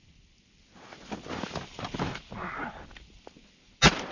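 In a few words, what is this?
shotgun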